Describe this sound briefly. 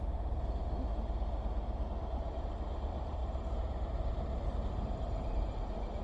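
Class 43 diesel power car of an HST (InterCity 125) running as the train moves past the platform.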